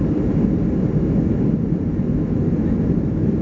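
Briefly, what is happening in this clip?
Steady low roar of a Boeing 737-300's CFM56 jet engines at takeoff thrust, heard inside the cabin over the wing during lift-off and initial climb.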